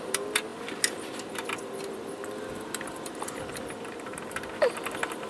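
Scattered light metallic clicks and taps of a 10 mm flare-nut wrench on the clutch slave cylinder line fitting as it is strained to crack the fitting loose, over a faint steady hum. The fitting stays tight.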